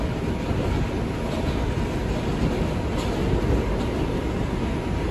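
An R142 subway car running between stations, heard from inside: a steady rumble of wheels on rail, with a faint steady tone and a light click about three seconds in.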